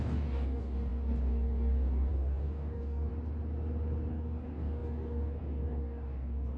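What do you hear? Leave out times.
Bobcat compact track loader's diesel engine running steadily under throttle.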